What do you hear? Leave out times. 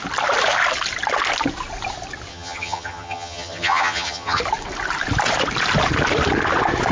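Small spring-fed stream trickling over pebbles and leaves in shallow water, its sound swelling and fading unevenly.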